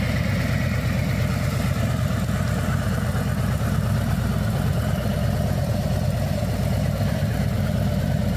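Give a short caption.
Harley-Davidson Street Glide Special's 1868 cc Milwaukee-Eight 114 V-twin idling steadily, with no revving.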